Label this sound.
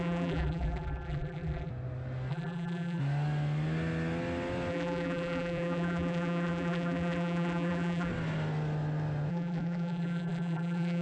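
snowmobile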